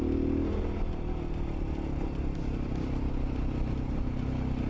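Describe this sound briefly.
Mondial RX3i Evo's 250 cc single-cylinder engine running as the bike rides a rough dirt track, over a steady rush of wind and road noise.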